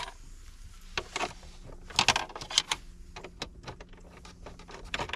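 Irregular light clicks and rattles of screws being worked out of a plastic dashboard panel and handled, over a steady low hum.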